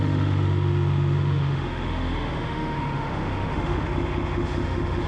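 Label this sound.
truck engine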